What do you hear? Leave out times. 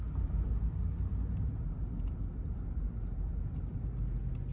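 Road and engine noise inside a moving car's cabin at highway speed: a steady low rumble with an engine hum under it.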